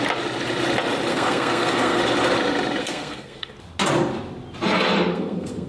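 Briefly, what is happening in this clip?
Floor drill press running and drilling through steel plate held in a vise, a steady motor hum with cutting chatter.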